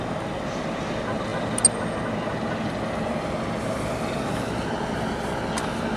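Steady low engine rumble with no clear rhythm, and a single sharp click about two seconds in.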